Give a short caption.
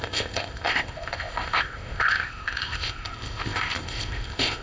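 A series of irregular clinks and knocks, a few with a short metallic or glassy ring.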